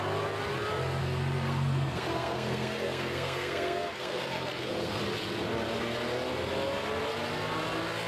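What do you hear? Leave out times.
Vintage sports-racing car engines at racing speed on the circuit. The engine notes rise and fall over and over as the cars accelerate and lift through the corners, with more than one engine heard at once.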